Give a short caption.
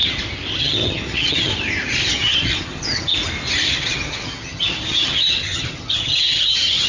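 Birds chirping, a dense run of short, high, overlapping chirps and calls with no pauses.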